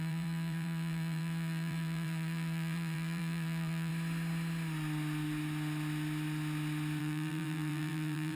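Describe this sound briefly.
Electric motor and pusher propeller of an EasyStar 2 RC foam plane, close to the onboard camera.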